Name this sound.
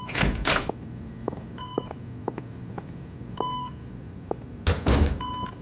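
patient monitor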